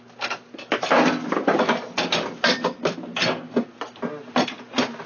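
Metal clanking and rattling as a woodworking pipe clamp is dug out and handled, with many sharp knocks and clinks starting about half a second in and ending shortly before the end.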